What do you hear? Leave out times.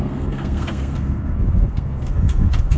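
Harvard's Pratt & Whitney R-1340 Wasp radial engine idling steadily, heard from the open cockpit.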